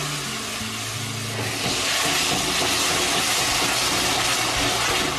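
Tomato purée sizzling in hot oil and onion paste in a steel kadhai, a steady frying hiss that grows louder about one and a half seconds in as it is stirred in with a spatula.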